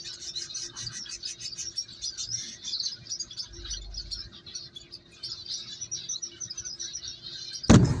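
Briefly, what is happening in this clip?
Canary chicks cheeping rapidly and without pause, high begging calls at feeding time.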